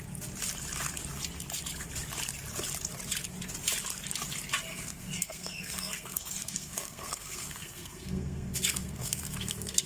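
Dry sand-cement chunks crushed and crumbled by hand: gritty crunching and crackling as grit and powder patter and trickle into a steel bowl of water. A low steady hum runs underneath.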